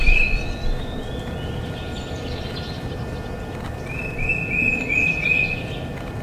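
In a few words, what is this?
bird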